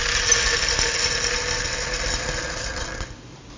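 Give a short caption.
Dry macaroni pouring from a bowl into a stainless-steel food thermos.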